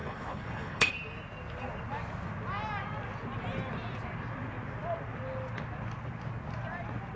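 Metal baseball bat hitting a pitched ball about half a second in: one sharp, loud ping that rings briefly.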